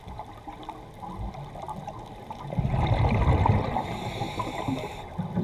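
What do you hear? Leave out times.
Scuba diver breathing through a regulator underwater: bursts of exhaled bubbles gurgling and rumbling.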